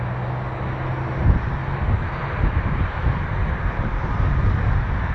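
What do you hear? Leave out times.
Boeing 787-8 Dreamliner's jet engines running at low taxi power as the airliner rolls along the runway, a steady rushing hum.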